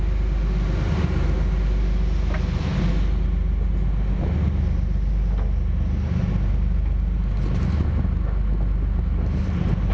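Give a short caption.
Twin Cummins QSC 600 hp marine diesels driving Hamilton waterjets, running under way with a loud, steady low drone.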